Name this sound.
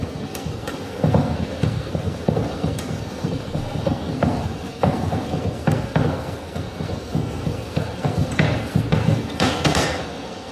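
clatter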